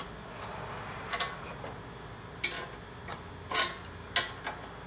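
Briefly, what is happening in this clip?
Irregular metallic clicks, taps and clinks as a new car AC condenser is handled and its mounting brackets are worked with a small hand tool.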